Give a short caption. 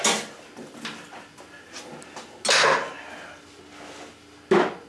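A series of sharp clunks and knocks, about six in all.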